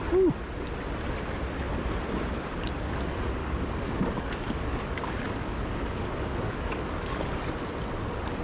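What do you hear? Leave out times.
Creek water running steadily over a rocky riffle.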